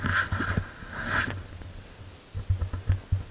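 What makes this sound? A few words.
skis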